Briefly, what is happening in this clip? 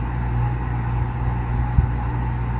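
A steady low mechanical hum.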